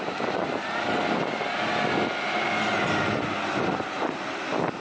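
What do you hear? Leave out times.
A DISD SD300N wheel loader's diesel engine working as it pushes sand, uneven, with short knocks and clanks.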